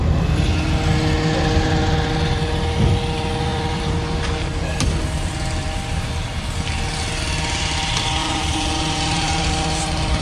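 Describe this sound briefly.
A car engine running steadily, a low rumble.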